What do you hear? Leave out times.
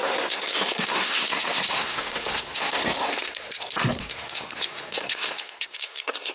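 Someone getting into a Renault Clio 3.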